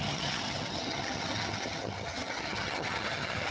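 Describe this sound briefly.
Skis hissing and scraping over packed snow during a descent, with wind buffeting the camera's microphone.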